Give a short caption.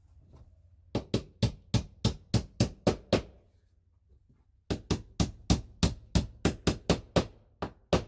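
Claw hammer driving a nail through fiber-cement (HardiePlank) lap siding.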